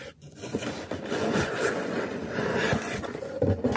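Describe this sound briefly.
Cardboard box and packaging being handled and unpacked. There is scraping and rustling.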